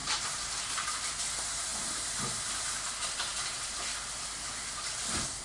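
Diced chicken breast sizzling in a frying pan over a gas flame: a steady, even hiss.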